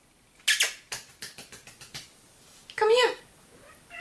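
A house cat meowing once near the end, after a run of short clicks and taps starting about a second in. She is crying for her owner, who is out of her sight.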